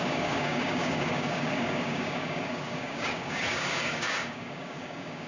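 Steady workshop hum that eases off partway through. A few sharp metallic clicks and a knock come about three and a half seconds in as the door of a small heating oven is unlatched and swung open.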